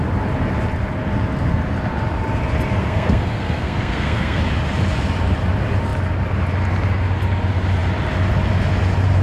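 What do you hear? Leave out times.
Boeing 777 freighter's GE90 jet engines running at takeoff thrust on the takeoff roll, heard from afar as a steady rushing roar mixed with wind on the microphone.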